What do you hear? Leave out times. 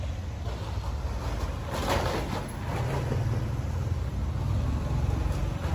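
Motorbike engine passing over a railway level crossing, over a steady low rumble.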